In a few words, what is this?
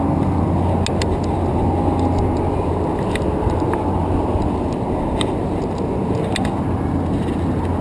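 wind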